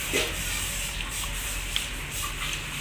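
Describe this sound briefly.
Plastic tubs and a spoon handled while grated papaya pickle is scooped and portioned: a few soft clicks and knocks of plastic.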